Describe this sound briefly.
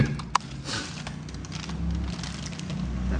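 Plastic carrier bags rustling and aluminium foil crinkling as takeout food is unwrapped, with a few sharp crackles.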